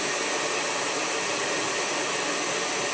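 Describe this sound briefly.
Handheld hair dryer blowing steadily, aimed at a canvas to dry wet acrylic paint.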